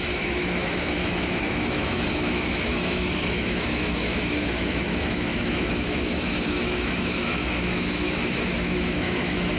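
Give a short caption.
Loram RG-404 rail grinder at work: a steady, loud mechanical drone, an engine hum under a wide hiss.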